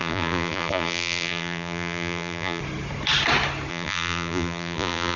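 Scattered light clicks and taps of plastic kitchen containers and utensils being handled, about half a dozen in all, with a brief soft rustle about half a second in.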